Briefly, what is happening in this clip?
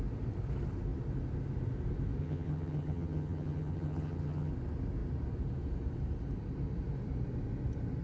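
Car driving steadily along a paved road: a constant low rumble of engine and tyre noise.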